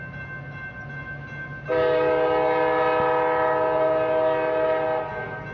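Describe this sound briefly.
Multi-chime air horn of a CSX freight locomotive set, a GP40-2 with a road slug, sounding long chord blasts for a grade crossing over the low rumble of the approaching diesel train.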